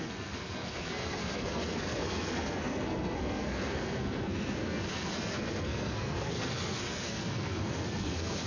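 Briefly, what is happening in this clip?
Freight cars of a long mixed freight train rolling past close by: a loud, steady clatter of steel wheels on the rails.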